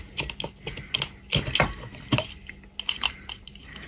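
Irregular sharp clicks and taps of a small screwdriver and wires against a plastic wall switch as it is wired up, the loudest pair a little under two seconds in.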